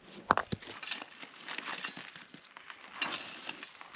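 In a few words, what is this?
shovel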